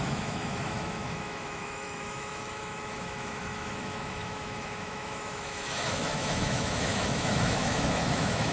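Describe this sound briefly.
DJI FPV drone's motors and propellers running with a steady multi-toned whine, under a rush of wind noise on the microphone.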